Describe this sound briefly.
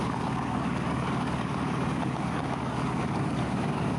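Miniature railway train hauled by a diesel locomotive running along the track, a steady rumble of engine and wheels on rail.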